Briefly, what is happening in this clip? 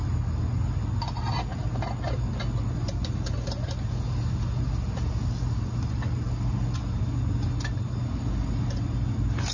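Small handling sounds of camp cooking gear and food packets, a few sharp clicks and some rustling, over a constant low hum and a steady high whine.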